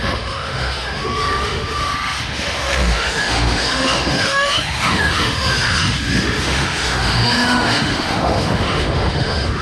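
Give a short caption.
Nitro-powered Protos 700 RC helicopter flying overhead: its glow-fuel engine and main rotor run continuously, the pitch rising and falling as it climbs, flips and changes direction.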